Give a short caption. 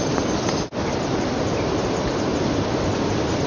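Steady outdoor background noise with a few faint, brief high chirps.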